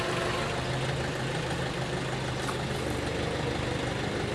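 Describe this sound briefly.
Backhoe's diesel engine running steadily.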